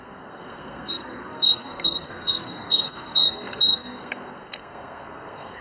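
A small songbird singing a phrase of about eight quick, evenly repeated high notes, each a short downward slur ending in a clear steady whistle, starting about a second in and lasting about three seconds.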